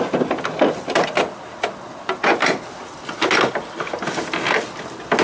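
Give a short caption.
Plastic casing panels of a wall-mounted air conditioner being fitted and snapped back into place by hand during reassembly: irregular clicks and knocks of hard plastic.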